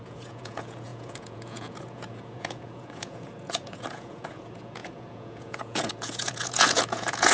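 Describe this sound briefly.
Foil wrappers of Topps Chrome baseball card packs being torn open and crinkled.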